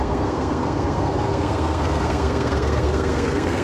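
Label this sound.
motorcycle engine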